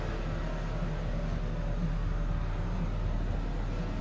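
The 2007 GMC Acadia's 3.6-litre V6 idling steadily, a low even hum heard from inside the cabin.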